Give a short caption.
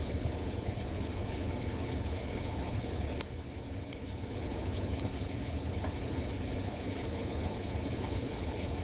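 Steady drone of an electric fan or blower running, with a constant hum tone, unchanging throughout.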